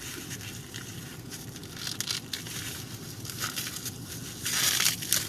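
Plastic packing wrap crinkling and tearing as hands pull it off a small part, with louder rustles about one and a half seconds in and near the end.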